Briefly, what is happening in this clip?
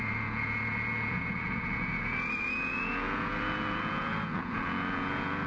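Lola T70 Spyder's V8 heard from on board at racing speed, its pitch climbing under acceleration and breaking off at each gearshift several times, with stretches of falling pitch as the driver lifts and slows, over constant wind and road rush.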